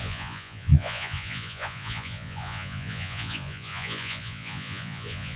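Water splashing and trickling as a seine net is hauled through shallow pond water, with a dull thump about a second in.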